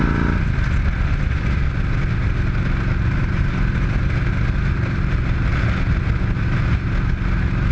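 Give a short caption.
Yamaha V-Star 950 V-twin pulling away and accelerating through the gears.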